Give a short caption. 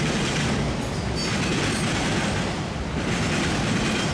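Autorack freight cars rolling past at speed.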